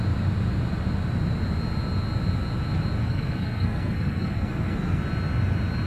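A steady low rumble with a faint thin high-pitched tone over it.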